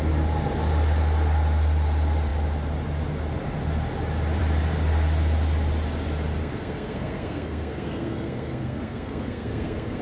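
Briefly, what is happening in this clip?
A State Railway of Thailand diesel passenger train moving through the station.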